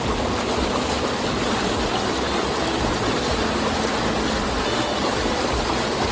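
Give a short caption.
Shallow mountain stream running over rocks and between boulders, a steady rush of water.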